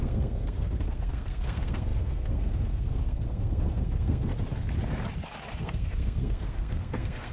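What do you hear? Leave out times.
Wind buffeting the microphone of a bike-mounted or rider-worn camera on a mountain bike riding a trail at speed, with steady tyre rumble and rattle from the trail surface.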